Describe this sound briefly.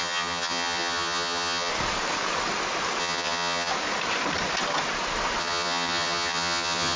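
Steady rush of a shallow rocky river.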